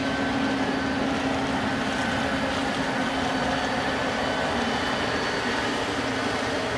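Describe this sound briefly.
Case IH combine running while cutting and threshing soybeans.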